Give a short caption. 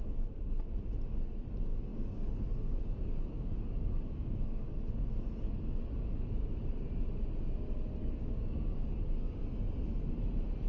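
Steady low road rumble of a car driving through a highway road tunnel: tyre and engine noise that holds even, with no sudden events.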